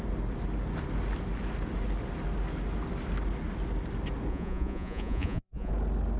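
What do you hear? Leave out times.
Steady low drone of a ship's engine across the harbour water, with a constant hum running through it and wind rumbling on the microphone.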